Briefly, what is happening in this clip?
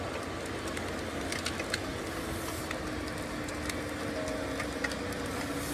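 Plantma X forestry planting machine running steadily at work, a constant engine hum with a few light clicks and knocks from the machinery.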